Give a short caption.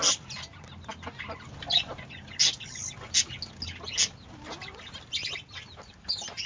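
Hens clucking low in the background while small finches give many short, high chirps. Quick fluttering splashes come from finches bathing in a shallow water pan.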